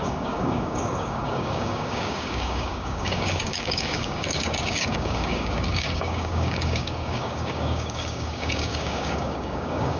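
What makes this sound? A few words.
jangling metal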